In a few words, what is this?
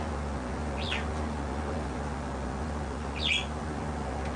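bird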